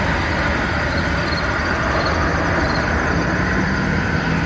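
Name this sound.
vehicle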